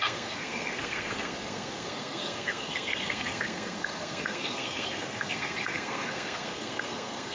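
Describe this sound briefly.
A partridge calling.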